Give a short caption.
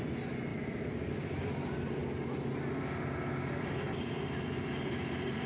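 Fairground machinery running with a steady, unbroken low engine-like drone that holds the same level throughout.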